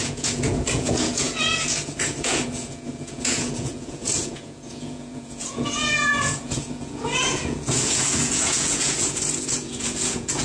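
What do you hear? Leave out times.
Several cats scrambling after a laser dot on a hard wooden floor, their paws and claws skittering and knocking in quick irregular bursts.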